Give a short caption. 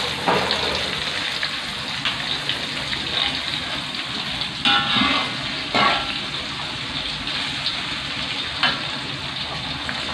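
Chillies, shallots and garlic frying in oil in a steel wok, sizzling steadily, while a metal spatula scrapes and clacks against the wok as they are stirred.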